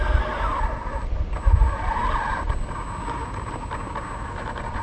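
RC crawler truck's electric motor and gears whining as it crawls over rock and dirt, the pitch rising and falling with the throttle, with one low bump about two seconds in.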